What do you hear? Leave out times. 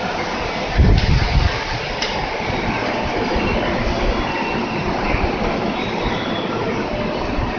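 Steady noise from a JR Central electric train standing or moving alongside the station platform.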